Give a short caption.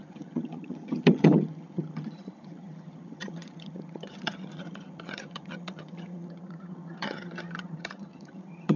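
Canoe being paddled into thick shoreline brush: irregular knocks of the paddle and gear against the hull.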